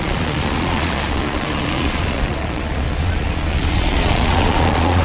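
Wind buffeting the microphone outdoors: a steady rushing rumble that grows a little louder about four seconds in.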